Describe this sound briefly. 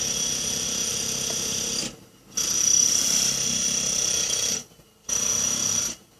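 Jackhammer breaking up a concrete footpath.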